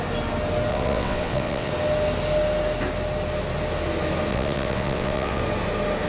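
BelAZ 75710 giant mining dump truck driving past, its diesel engines running with a steady low drone.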